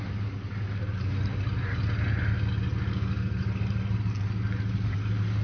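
1977 GMC pickup's engine running quietly as the truck creeps forward at low speed, a steady low hum.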